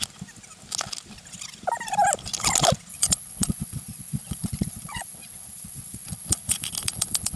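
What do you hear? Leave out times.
Irregular footfalls and knocking clatter from a runner moving over rough trail ground, picked up by a helmet-mounted action camera.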